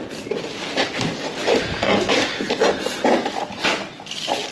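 Cardboard template handled, slid and rubbed against a plastic kayak deck: irregular scraping and rubbing with a few light taps.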